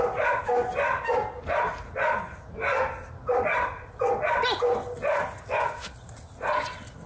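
A dog barking in a rapid string, about two to three barks a second, thinning out to single barks near the end.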